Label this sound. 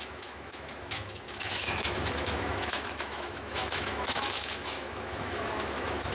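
plastic wrap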